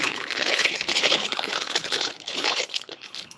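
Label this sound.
plastic bag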